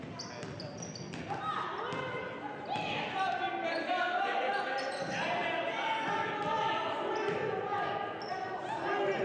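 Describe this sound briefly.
A basketball dribbling and bouncing on a hardwood gym floor during a youth game, with voices of coaches, players and spectators calling out.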